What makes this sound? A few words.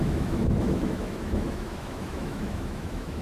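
thunderstorm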